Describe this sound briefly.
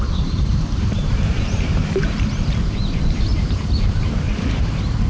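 Outdoor pond background with a steady low rumble and a few light knocks.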